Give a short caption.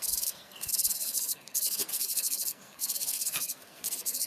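A scrub brush scrubbing wet cast iron bench frames with soapy water, in repeated back-and-forth strokes with short pauses between them, cleaning off dirt and rust.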